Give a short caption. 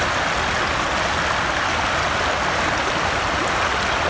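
Shallow river running fast over a rocky riffle: a steady rush of moving water.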